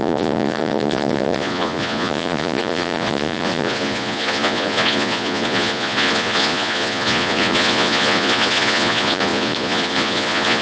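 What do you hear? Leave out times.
Steady rain pattering down during a thunderstorm, with thunder rumbling.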